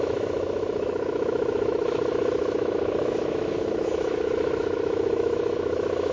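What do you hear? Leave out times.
Sendaren hummer on a large flying kite (about 3 m across), its tuned plastic mika reed vibrating in the wind: a loud, steady, buzzing drone with a fast flutter in it, the 'gerr' sound.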